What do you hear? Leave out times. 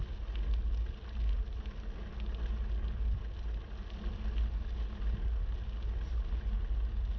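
Wind buffeting the microphone of a camera on a moving bicycle: a steady, heavy low rumble with a lighter hiss over it.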